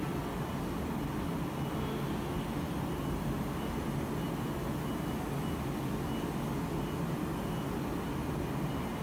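Woodmaster automatic CNC spray-painting machine running while its spray guns coat wooden cabinet door frames: a steady, even mechanical drone, heaviest in the low range.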